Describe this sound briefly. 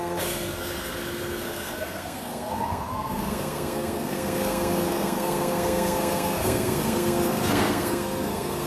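Hydraulic salt block press running with a steady machine hum.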